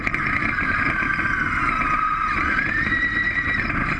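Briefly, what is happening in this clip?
Small robot's electric drive motors and gears whining as it drives, the pitch rising and falling with its speed, over a rough rumble of wheels and vibration from the floor.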